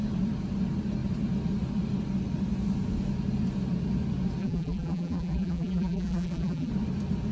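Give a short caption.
Steady low rumble inside an airliner cabin as the aircraft taxis on the ground with its engines running, holding an even level with no build-up of a take-off run.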